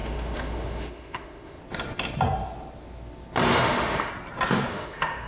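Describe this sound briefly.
Scattered clicks and knocks of hands working an aluminium valve cover in a metal tray as the old rubber valve cover gasket is pulled out of its groove.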